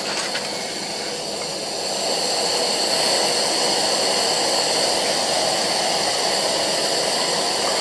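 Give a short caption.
MSR Simmerlite liquid-fuel stove, converted to burn denatured alcohol through a lathe-turned 0.95 mm jet, running steadily under pressure at a hot flame.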